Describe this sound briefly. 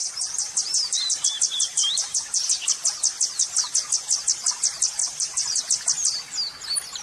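Burcil songbird singing harsh, high trills of rapidly repeated notes ('tembakan kasar'), in phrases broken by short pauses.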